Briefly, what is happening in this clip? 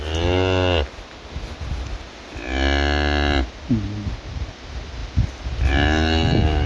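A cow lowing to her newborn calf.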